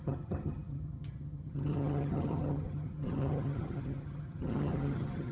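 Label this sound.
car engine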